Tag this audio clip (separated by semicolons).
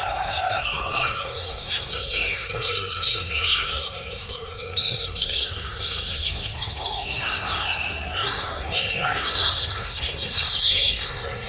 crows; field-recording; birdsong; pigeons; morning; farm; roosters; sunrise; woodpeaker; coutryside; birds; nature